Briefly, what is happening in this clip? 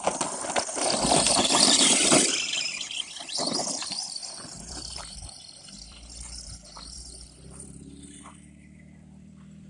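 Electric Arrma Senton 4x4 RC short-course truck driving hard over loose dirt and gravel, its tyres scrabbling and flinging stones with lots of small clattering knocks.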